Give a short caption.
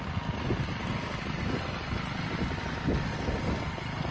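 Ride-on lawn mower engine running steadily as the mower drives across the lawn, with a low rumble and occasional knocks.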